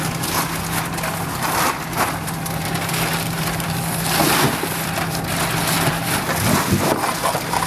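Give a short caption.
Trash being bagged: black plastic garbage bags rustling and crinkling, with debris tipped and crushed into them in irregular clattering bursts.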